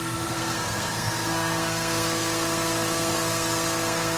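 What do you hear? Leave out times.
Tormach CNC mill face-milling aluminum with a 20 mm two-flute Datron facing end mill at 10,000 rpm: a steady spindle whine under cutting noise and the hiss of Fog Buster mist coolant.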